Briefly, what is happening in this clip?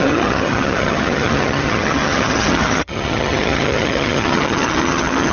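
Street traffic: cars and vans driving past close by, engine and tyre noise on the road.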